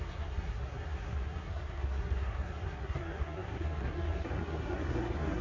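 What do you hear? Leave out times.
A steady low rumble from a distant engine.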